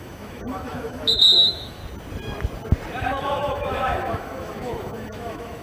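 Players' voices talking indistinctly in a huddle. A short, steady, high whistle blast about a second in is the loudest sound, and a single dull thud follows about two and a half seconds in.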